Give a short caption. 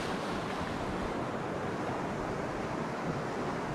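Steady rush of a small mountain stream running over a rocky riffle into a pool, with some wind noise on the microphone.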